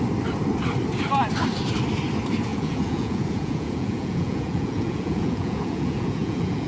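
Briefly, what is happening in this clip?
Wind buffeting the microphone over the low rumble of breaking surf, steady throughout.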